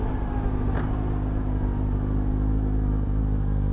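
Benelli 600 motorcycle's inline-four engine slowing off the throttle, its note falling gradually as the bike loses speed, over wind rush. A short click comes about a second in.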